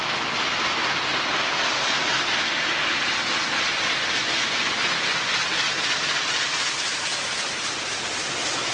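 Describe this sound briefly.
Beyer-Garratt AD60 articulated steam locomotive No. 6029 hauling a passenger train past.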